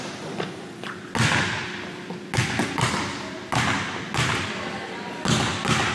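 Basketball bouncing on a hardwood gym floor, about eight bounces at uneven spacing with the loudest about a second in, each followed by echo in the large empty gymnasium.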